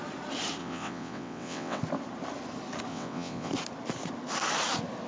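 Small handling noises from a plastic coin capsule and a velvet presentation box: a few light clicks, then a louder rustling scrape lasting about half a second near the end.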